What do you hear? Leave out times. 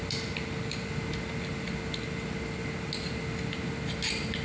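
Steel wrenches clicking and clinking lightly on a metal fitting as two wrenches are used to tighten a thread adapter onto a fuel pressure sending unit. The light, irregular clicks come about a dozen times over a faint steady hum.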